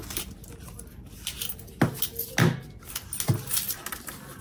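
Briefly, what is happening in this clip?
Coins and filled paper coin rolls being handled on a tabletop: irregular clinks and knocks as rolls are picked up and set down.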